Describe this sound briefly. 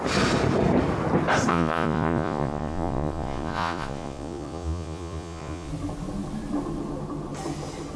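Thunder rumbling.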